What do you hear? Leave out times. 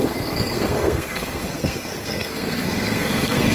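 Roadside traffic noise, with motor vehicles and motorcycles passing.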